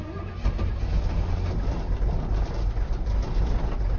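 Pontiac 350 V8 cranking and catching about half a second in, then running loud and steady, on its first start after new spark plugs, plug wires and distributor.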